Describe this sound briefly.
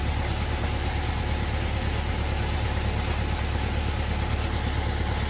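An engine running steadily with a low drone.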